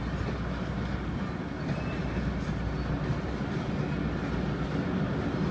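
ZCU-20 diesel-electric locomotive and its train approaching: a low, steady rumble that grows gradually louder as it comes closer.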